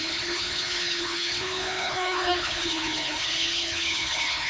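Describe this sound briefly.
Corded oscillating multi-tool cutting through drywall.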